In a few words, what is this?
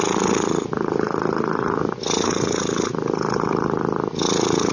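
cat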